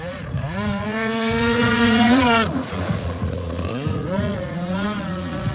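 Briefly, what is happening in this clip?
Pro Boat Shockwave 26 RC boat's 26cc two-stroke gas engine running at high revs, its pitch rising and falling as the throttle changes.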